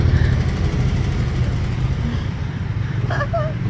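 A steady low mechanical rumble, like a motor running, with a faint voice briefly near the end.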